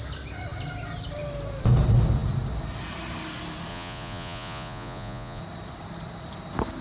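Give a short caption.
Insects droning in a steady high pitch.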